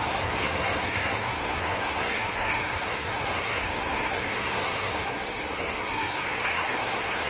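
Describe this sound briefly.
Boeing 737-8 MAX's CFM LEAP-1B turbofan engines at take-off power as it departs, a continuous jet rush that swells and eases in slow waves.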